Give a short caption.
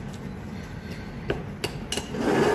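A knife cutting through an egg-and-bread omelette on a ceramic plate: the blade scrapes and clicks against the plate in scattered sharp taps.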